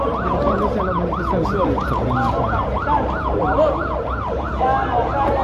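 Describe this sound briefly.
Emergency vehicle siren in a fast yelp.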